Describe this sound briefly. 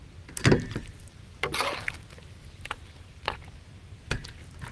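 A pot of braised pig head with tomatoes bubbling in its sauce while a metal ladle stirs and scrapes through it.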